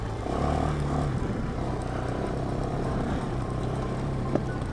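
Bashan 250 ATV engine running steadily under throttle while riding, heard from the rider's seat. The engine note dips briefly just after the start and picks up again, and a single sharp knock comes about four and a half seconds in.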